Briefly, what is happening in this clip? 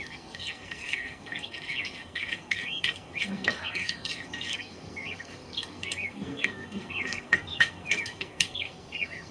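Small birds chirping busily, many short chirps overlapping without a break, with a few light clicks mixed in.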